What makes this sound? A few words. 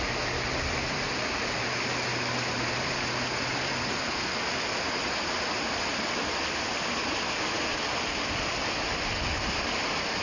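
stream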